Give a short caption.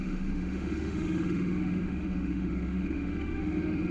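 A turbocharged 2332 cc VW Beetle engine, an air-cooled flat-four, running steadily at idle, heard close up from a camera mounted on the car.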